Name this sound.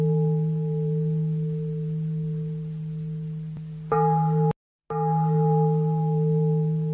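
bell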